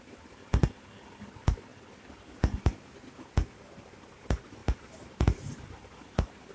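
Sharp clicks about once a second, some of them doubled, over quiet room tone.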